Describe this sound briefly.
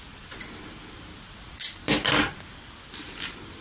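A pair of scissors picked up and handled on a tabletop: a few sharp clicks and knocks in two clusters, separated by quiet stretches.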